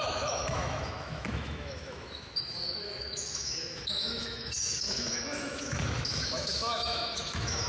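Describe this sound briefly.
Basketball game sounds echoing in a gym: a ball bouncing on the hardwood floor, short high sneaker squeaks and players calling out.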